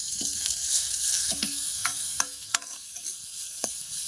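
Neem flowers sizzling in hot oil in a steel kadai while a steel ladle stir-fries them. The ladle clinks and scrapes against the pan several times, each clink ringing briefly.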